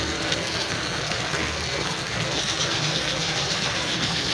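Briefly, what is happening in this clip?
Fish steaks simmering in tomato sauce in a frying pan: a steady bubbling sizzle.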